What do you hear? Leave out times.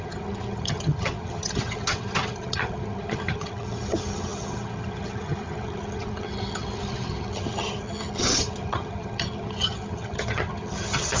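Eating at a table: spoons and forks clicking on plates, and several short slurps.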